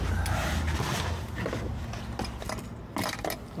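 Rustling and handling noise of a person climbing into a car's driver's seat, with a few sharp clicks and a short burst of clattering clicks about three seconds in.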